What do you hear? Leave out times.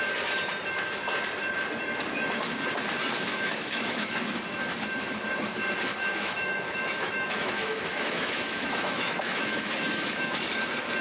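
Freight train of lumber flatcars and boxcars rolling past close by: steel wheels clacking and rumbling over the rail joints, with a steady high-pitched squeal.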